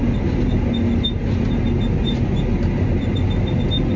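Komatsu D65 bulldozer's diesel engine running steadily under load as it pulls a bedding plow, heard in the cab, with a deep rumble and a faint rapid high ticking that comes and goes.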